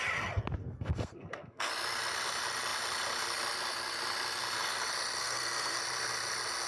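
Food processor motor running in pulses as it blends a liquid green herb sauce: it stops for about a second with a few low knocks, runs steadily again for about six seconds, and cuts out briefly near the end.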